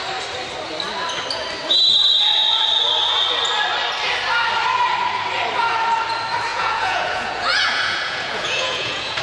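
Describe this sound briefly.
Handball match play in a large sports hall: a handball bouncing on the wooden court amid indistinct players' shouts.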